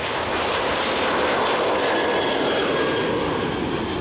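Boeing 737 jet airliner's twin turbofan engines passing close and loud, the noise swelling in the first half second, then its main band sliding down in pitch as the aircraft goes by, with a thin high whine above.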